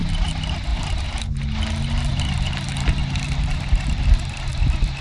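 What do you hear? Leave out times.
Electric trolling motor humming at the bow, its pitch stepping up and down as the motor's speed changes. Wind rumbles on the microphone.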